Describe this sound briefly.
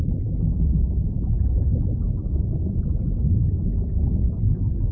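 Underwater ambience: a deep, muffled rumbling wash of water that swells slightly louder and softer without ever stopping.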